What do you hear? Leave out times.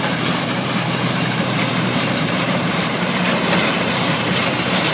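Oliver combine harvester running while it cuts standing wheat, a steady engine drone under a broad rattle of its machinery.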